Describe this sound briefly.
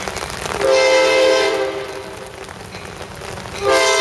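Locomotive horn of an approaching Amtrak Pacific Surfliner passenger train.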